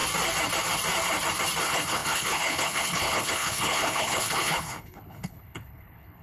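Starter motor cranking the VW engine while a removed spark plug lies grounded on the metal to check its spark, which is weak. The cranking cuts off suddenly about five seconds in, followed by two faint clicks.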